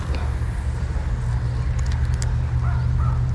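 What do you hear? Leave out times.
A steady low drone like a running motor.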